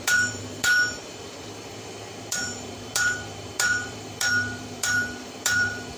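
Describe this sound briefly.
Hand hammer striking red-hot steel on an anvil, forging the open end of an old wrench into fork tines.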